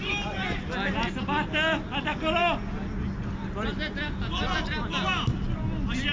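Men shouting and calling out to each other on a football pitch, with a short lull partway through and one sharp knock near the end.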